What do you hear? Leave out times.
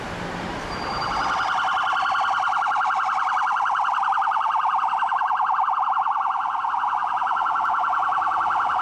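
Police car siren running through its tones.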